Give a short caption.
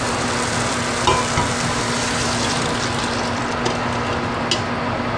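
Boiled chickpeas and their hot cooking liquid poured from an aluminium pressure cooker into a pan of frying onion-tomato masala, which sizzles steadily over a low hum.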